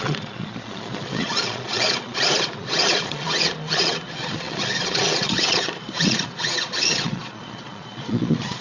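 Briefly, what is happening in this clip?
Electric RC rock crawler's brushed motor and hardened transmission gears whining on and off as it climbs. Its tyres and chassis scrape and knock against rock throughout.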